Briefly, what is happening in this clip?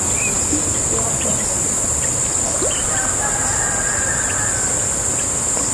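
Steady, high-pitched shrill of crickets and other insects.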